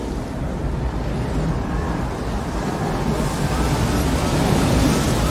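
Tornado wind in a film soundtrack: a dense, rushing low rumble that grows louder and brighter over the last couple of seconds as the funnel closes in.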